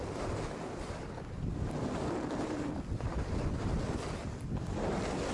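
Wind rushing over the microphone of a camera carried by a rider going fast down groomed snow, mixed with the scrape of edges on the snow; the noise swells and eases with each turn, every second or two.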